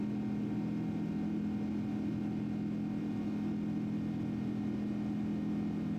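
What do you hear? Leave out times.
Steady in-cabin drone of a Boeing 777-200 climbing after takeoff: the jet engines' low hum with several steady tones over an even rush of noise, unchanging throughout.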